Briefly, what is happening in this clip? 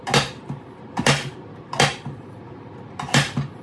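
Push-down vegetable chopper slammed shut again and again as peaches are pressed through its dicing grid.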